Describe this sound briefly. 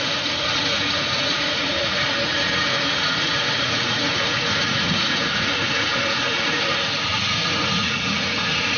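Steady mechanical running noise, like an engine or motor, holding an even level throughout.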